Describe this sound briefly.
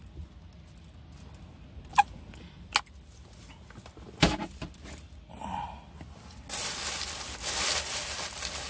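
Handling noises as a sandwich is put together.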